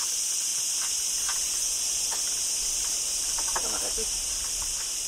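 Steady high-pitched chorus of insects, with a few faint taps and knocks scattered through it.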